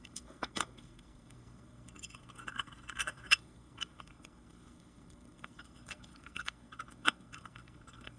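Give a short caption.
Small metal parts and hand tools clicking and scraping during delicate bench work: scattered sharp ticks.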